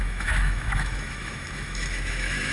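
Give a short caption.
ATV engines.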